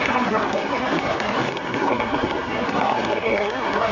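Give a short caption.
Indistinct talk from a radio news broadcast, thin and muffled with little bass.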